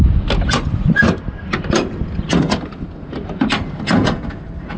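Latches on an ATR72-600's PW127M engine cowling being unfastened by hand: a string of about ten sharp metallic clicks and clacks, thinning out in the second half, over a steady low rumble.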